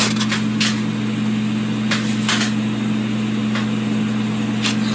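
A steady low hum, with a few faint clicks scattered through it.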